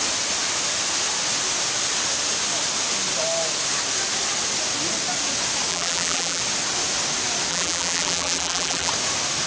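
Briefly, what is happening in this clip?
Man-made waterfall pouring over rocks into a shallow pool: a steady, loud rush of falling water.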